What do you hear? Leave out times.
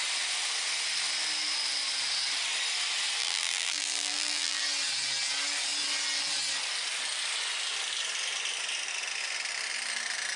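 Angle grinder with an abrasive disc grinding fiberglass off the inside of a boat hull.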